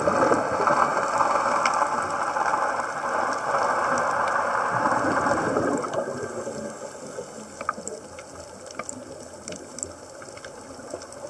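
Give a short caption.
Scuba diver's exhaled bubbles rising from the regulator, heard underwater through the camera housing as bubbling, gurgling bursts.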